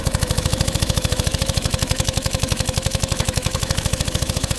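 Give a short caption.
1907 Waterman Porto single-cylinder two-stroke outboard motor running steadily under way, its firing a fast, even run of pops.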